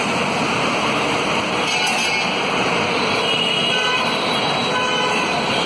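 Passenger coaches of an express train rolling past, a steady noise of wheels on the rails, with a few brief faint squeals and two sharp clicks.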